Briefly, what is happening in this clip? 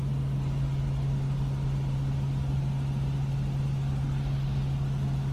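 Helicopter in steady flight heard from inside the cabin: an even, unchanging drone of rotor and engine with a strong constant low hum.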